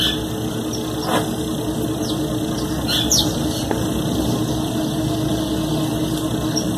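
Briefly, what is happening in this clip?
Hands firming potting soil around a succulent in a small terracotta pot: light handling noises with a few sharp taps.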